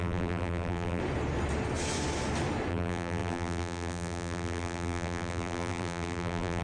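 Steady low rumble of city road traffic, with a short hiss about one and a half seconds in.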